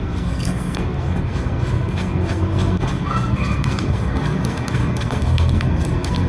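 Silicone spatula stirring a thin flour-and-water batter in a stainless steel bowl: wet stirring with scattered light clicks and scrapes of the spatula against the bowl.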